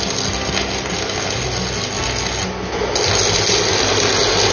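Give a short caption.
Stick-welding arc from an EENOUR MIG-120L burning a welding rod.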